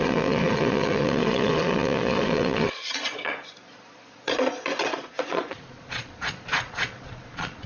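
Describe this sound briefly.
Instant coffee being mixed in a ceramic bowl.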